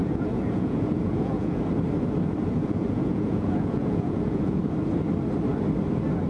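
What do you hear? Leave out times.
Steady low roar inside the cabin of a Boeing 737-800 on final approach: its CFM56 turbofan engines and the airflow over the airframe, heard from a window seat over the wing, holding even throughout.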